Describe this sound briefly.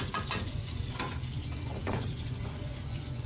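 Thick sauce being scraped and poured out of a wok.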